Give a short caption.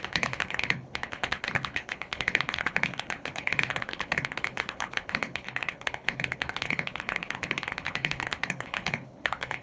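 Fast, continuous typing on a mechanical keyboard fitted with Akko Cream Blue V3 Pro switches (factory-lubed tactile switches with a polycarbonate top and nylon bottom housing) and double-shot PBT keycaps. A few short pauses break the typing.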